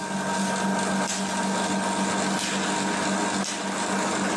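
Hydrodermabrasion facial machine's suction pump running steadily: a low hum under an even hiss of drawn air and fluid, with a brief surge about every second and a quarter.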